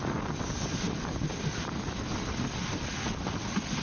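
Passenger train running along the track, heard from an open carriage window: a steady, loud rumble of wheels on rails with wind buffeting the microphone.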